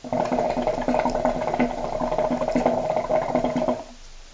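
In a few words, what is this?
hookah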